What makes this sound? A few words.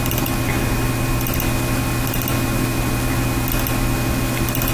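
computer mouse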